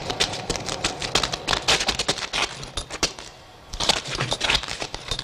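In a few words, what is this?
clicking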